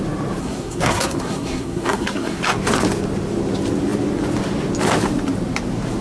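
About ten short, sharp clicks and knocks at irregular intervals, bunched between a half and two and a half seconds in, with a few more later, over a steady low hum.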